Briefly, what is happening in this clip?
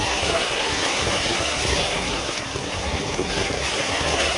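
Small waves washing and breaking against a rocky shoreline, with wind buffeting the microphone as a fluttering low rumble.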